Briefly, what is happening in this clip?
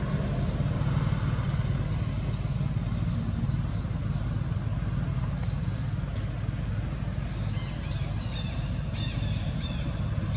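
A steady low hum, like a motor running.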